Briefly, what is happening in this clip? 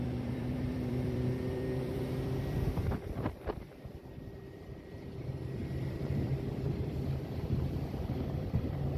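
Boat's outboard motor running steadily under way, its hum drifting slowly in pitch.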